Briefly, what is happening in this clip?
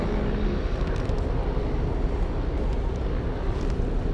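Cessna Grand Caravan EX floatplane's turboprop engine and propeller running at low taxi power, a steady drone.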